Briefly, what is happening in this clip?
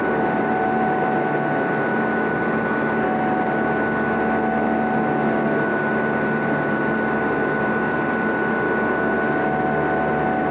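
Electric motor and propeller of a Sonex Xenos in cruise flight, heard in the open cockpit.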